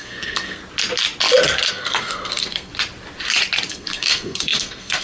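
Plastic cutlery wrapper being crinkled and torn open by hand: an irregular run of sharp crackles and clicks.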